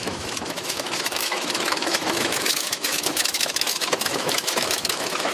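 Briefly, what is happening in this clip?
Zato GF1500 Blue Devil low-speed, high-torque shredder tearing through a car body.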